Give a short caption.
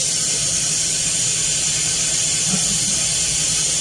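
Hot air rework station blowing a steady hiss of hot air, with a low hum underneath, as it heats an iPhone's Tigris charging IC to melt its solder for replacement.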